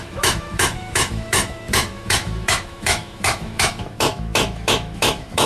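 Rapid, even hammer blows, about three a second, breaking a stuck cleanout plug out of a sewer house trap. The blows stop shortly before the end.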